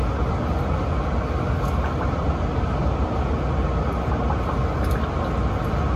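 Hot water poured from an electric kettle into an HVAC condensate drain line, a steady rushing flow that flushes bleach and mildew out of the pipe, over a constant low hum.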